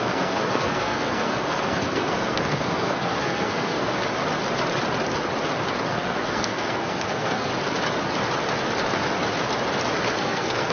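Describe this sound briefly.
Steady rain falling.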